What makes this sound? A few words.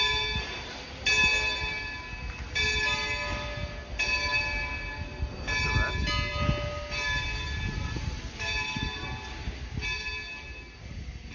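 locomotive bell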